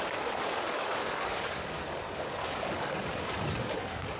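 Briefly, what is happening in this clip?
Sea waves washing and wind on the microphone.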